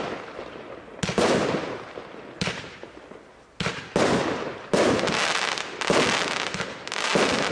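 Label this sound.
fireworks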